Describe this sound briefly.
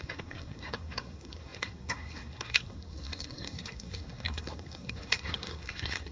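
Close-miked chewing and biting of sauced fried chicken wings: wet mouth sounds with scattered sharp crunchy clicks.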